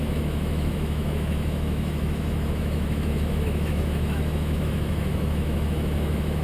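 A steady low mechanical hum with an even background hiss, unchanging throughout.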